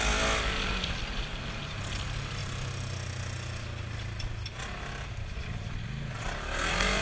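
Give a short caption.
Polaris RZR side-by-side engine running under way, its pitch rising and falling as the throttle changes.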